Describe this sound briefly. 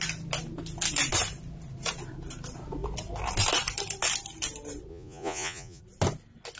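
A knife cutting open the seal of a cardboard smartphone box.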